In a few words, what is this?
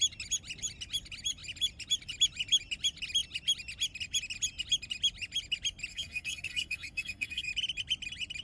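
bird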